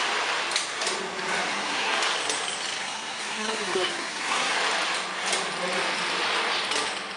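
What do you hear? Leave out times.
A small CNC machine running through a programmed test move.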